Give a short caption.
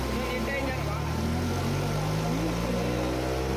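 Tractor diesel engines running loud, revving up and dropping back several times in slow swells, with a crowd's voices mixed in.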